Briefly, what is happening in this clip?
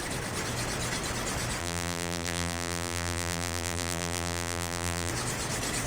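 Straight razor honed in quick short strokes on a 1,000-grit Shapton waterstone: a faint, steady rub of steel on wet stone while the bevel is being set.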